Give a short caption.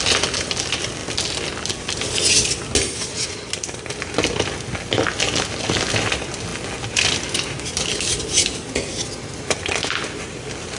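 Dyed gym chalk blocks crushed and crumbled by hand, crunching and crackling as pieces and powder fall onto a metal tray.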